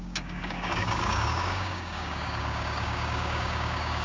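Detroit Diesel 8V-71 two-stroke V8 diesel of a 1980 GMC RTS bus cold-starting: a click about a third of a second in, a brief crank, then it catches about one and a half seconds in and settles into a steady idle.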